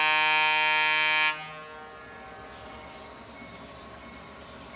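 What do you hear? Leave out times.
Air horn of an ALCO RS-3 diesel locomotive.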